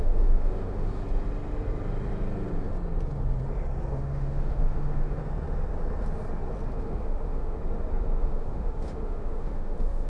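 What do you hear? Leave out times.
A 2009 Jeep Wrangler Unlimited's 2.8 CRD four-cylinder turbodiesel heard from inside the cabin while driving, with a steady engine drone over road and tyre rumble.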